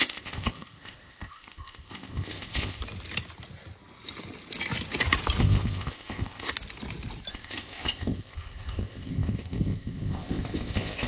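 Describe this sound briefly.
Gloved hand rubbing and picking at a crumbly chalk rock face: small chalk fragments crackle, click and knock, over an uneven low rumble.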